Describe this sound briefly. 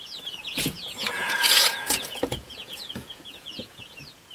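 Young birds chirping in a steady stream of quick, high calls; these are fledglings learning to fly and disturbing each other. A few light wooden knocks and taps come in between.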